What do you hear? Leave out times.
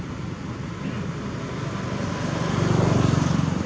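A motor vehicle engine running nearby.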